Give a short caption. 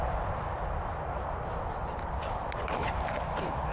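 Cocker spaniel panting and whimpering.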